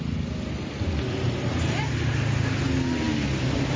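A motor vehicle engine running steadily close by, getting a little louder about a second in.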